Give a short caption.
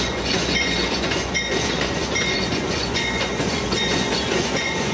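Amtrak passenger train of Superliner cars behind a P42 diesel locomotive rolling slowly through a rail yard. Steel wheels clack over switches and rail joints, and a high wheel squeal comes in short, regularly spaced pulses.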